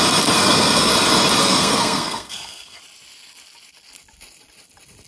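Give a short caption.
Steady rushing noise of a gas camp stove burner heating an aluminium stovetop moka pot as it brews and steams.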